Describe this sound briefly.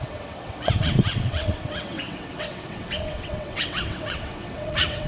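Birds calling in quick clusters of short, high chirps, with a short lower note repeating between them. Two low rumbles.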